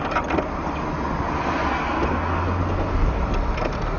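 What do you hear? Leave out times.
Steady car and street-traffic noise heard from inside a stopped car, with a few faint knocks.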